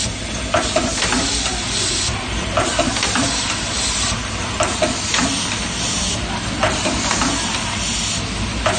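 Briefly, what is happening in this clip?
Automatic cap feeding and labeling machine running: a steady low hum with a continuous hissing rattle of plastic caps, the sound of a vibratory bowl feeder, and frequent sharp mechanical clicks.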